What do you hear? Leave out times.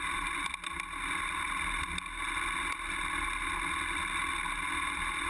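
BMW F800GS parallel-twin motorcycle engine running steadily as the bike rides along a rough trail.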